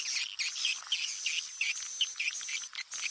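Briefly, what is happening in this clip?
Many swiftlets chirping and twittering densely and without pause: a swiftlet call recording of the kind played to lure the birds into a nesting house.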